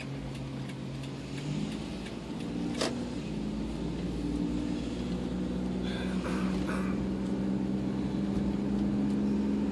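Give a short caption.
Car engine and road noise heard from inside the cabin as the car drives along.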